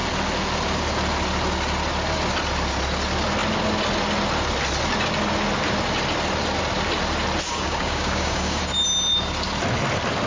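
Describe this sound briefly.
Automated side-loader garbage truck's diesel engine growing louder as it pulls up.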